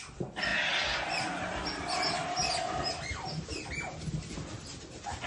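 Asian small-clawed otters giving short, high, squeaky chirps, with a few falling calls near the middle.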